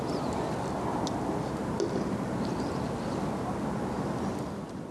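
Steady low outdoor background noise with a few faint high chirps and one sharp click about two seconds in, fading down near the end.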